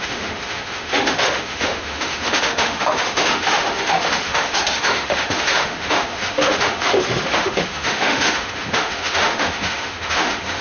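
Chicken held in the lap giving short, low, cooing calls every second or two, mixed with clicks and knocks of a plastic cup and a blender lid being handled.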